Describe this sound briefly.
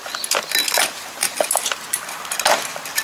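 Clicks, taps and knocks of a screwdriver and gloved hands working the plastic safety guard off a tractor PTO driveshaft, the screwdriver tip pushed into the guard's lock hole.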